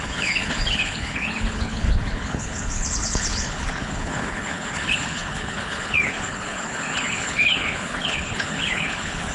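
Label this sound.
propane torch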